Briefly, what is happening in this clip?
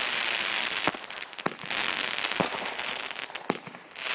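Fireworks finale with effects firing one after another.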